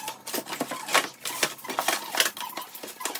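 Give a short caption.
Packages and jars being handled and set on pantry shelves: a run of irregular taps, clicks and knocks with light rustling.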